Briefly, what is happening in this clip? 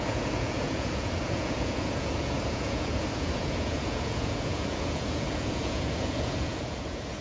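Steady roar of falling water from Athirappilly Falls, a large multi-stream waterfall.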